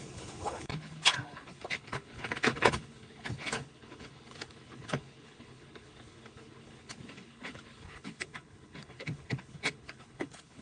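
Scattered clicks and knocks of hands working on the boiler's pipe fittings and casing, irregular and a few seconds apart, over a faint low hum in the first half.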